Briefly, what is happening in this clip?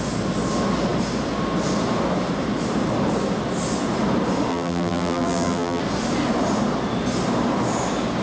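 Taipei Metro C381 subway car running between stations, heard from inside the car: a steady rumble of wheels on rail.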